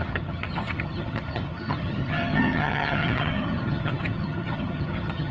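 A distant rooster crowing once, about two seconds in and lasting about a second, over scattered light clicks and taps.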